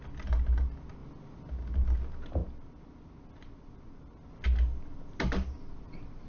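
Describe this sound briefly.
Computer keyboard keystrokes: a few scattered presses and short runs with pauses between them, each with a dull thud.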